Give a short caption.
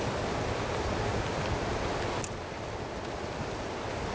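Steady outdoor rushing noise, the kind made by moving water or wind on a microphone.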